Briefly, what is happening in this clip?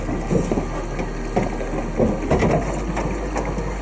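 Scattered knocks and bumps against a drift boat's hull and gear, over a steady low rumble of river water and wind.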